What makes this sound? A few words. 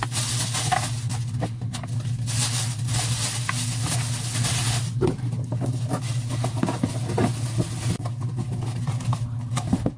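plastic bag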